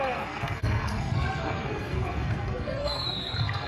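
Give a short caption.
Basketball bouncing on a hardwood gym floor during play, with players' and spectators' voices echoing in a large hall.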